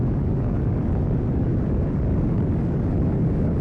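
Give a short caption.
A car accelerating hard from about 40 mph to past 100 mph.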